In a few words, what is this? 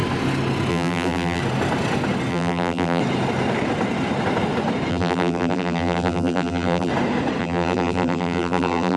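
freight train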